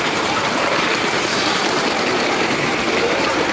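A LEGO train running on plastic track, heard from a camera riding aboard it: a steady rattle of wheels and motor, mixed with the noise of a crowd in a large hall.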